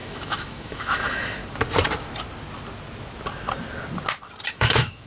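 Scissors snipping through card, several sharp cuts close together near the end as the edge of the card model is trimmed. Before that, quiet rustling and tapping of the card being handled.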